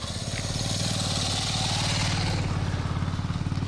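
A motorcycle riding past. Its engine grows louder to a peak about halfway through, then fades as it goes by.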